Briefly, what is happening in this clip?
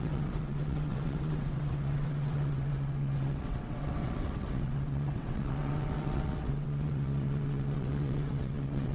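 Yamaha XSR900's inline-three engine running at a steady cruise, heard from on the bike with heavy wind rush over the microphone.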